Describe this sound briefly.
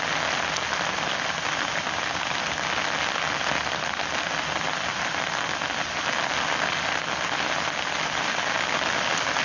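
Steady rain falling.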